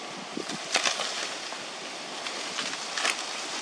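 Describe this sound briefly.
Leaves and thin branches rustling in several short bursts as a young macaque climbs through them, over a steady outdoor hiss.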